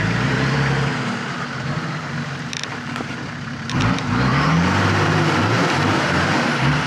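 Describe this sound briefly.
Four-wheel-drive wagon's engine revving in repeated surges as it climbs a steep, rutted mud hill.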